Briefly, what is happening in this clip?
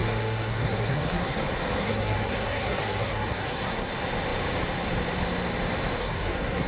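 The indoor blower of a Goodman packaged heat pump, driven by an X13 ECM fan motor, running steadily at fan speed: a constant rush of air with a few faint steady tones over it.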